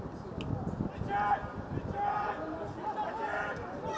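Footballers' shouted calls carrying across the pitch during play, over open-air stadium ambience; the shouting starts about a second in and comes in several short calls.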